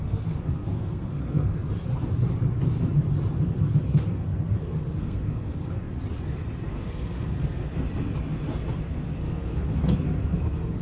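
PATH PA5 rapid-transit car running along the track, heard from inside the car: a steady low rumble with a run of short clicks from the wheels, and a faint high whine for a couple of seconds past the middle.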